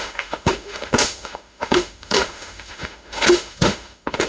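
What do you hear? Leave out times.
An empty plastic water bottle slapped back and forth by hand: a rapid string of sharp smacks, about a dozen, often coming in quick pairs.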